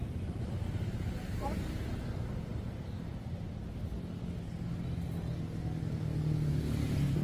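Steady low hum of road traffic passing along a street, with one engine's drone growing louder over the last few seconds as a vehicle approaches.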